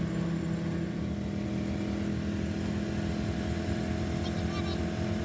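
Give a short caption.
A wood-gas-fuelled pickup engine running under load at highway speed, heard from inside the cab together with road noise. The engine note holds steady.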